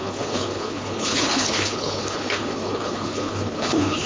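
Fish and water being tipped from a plastic container into an aquarium: faint trickling and small splashes in the tank water, over a steady low hum.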